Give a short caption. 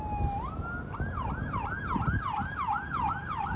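Ambulance siren passing by.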